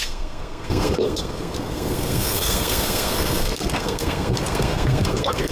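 Fingers squelching and mixing a wet spice paste in a stainless steel bowl, with small clicks and scrapes on the metal, starting about a second in. Near the end, water trickles from a steel tumbler into the bowl while the mixing goes on.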